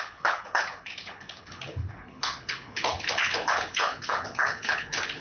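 A small audience applauding, the separate hand claps distinct; the clapping thins briefly about one and a half seconds in, with a low thump, then picks up again.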